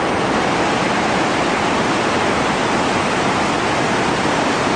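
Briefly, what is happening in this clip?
Whitewater rapids: a loud, steady rush of churning water pouring over rock ledges.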